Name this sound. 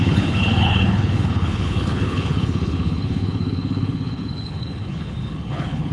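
road traffic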